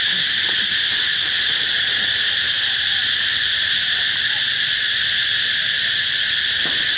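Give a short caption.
A steady chorus of insects: a continuous high buzzing drone that holds unchanged throughout.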